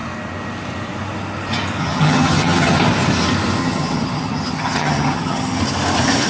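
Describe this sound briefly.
A Cat knuckleboom log loader's diesel engine runs steadily, with its hydraulics hissing as the grapple handles tree-length pine stems.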